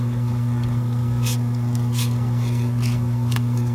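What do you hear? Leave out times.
A steady low hum.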